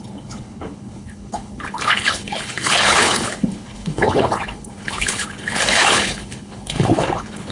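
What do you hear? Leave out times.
Wet sponges being squeezed and worked under a running tap in a stainless steel sink partly full of water: repeated splashing, sloshing squeezes with calmer stretches of flowing water between them, as the Ajax cleaning paste is rinsed out.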